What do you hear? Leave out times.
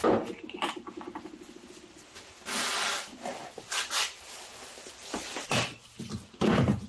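Irregular clicks, taps and knocks of a screwdriver and plastic trim as the caps and the plastic engine cover are undone and lifted off the engine.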